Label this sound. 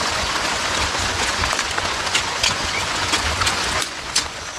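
hoe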